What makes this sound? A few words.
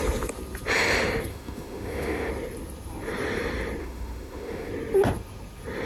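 breathing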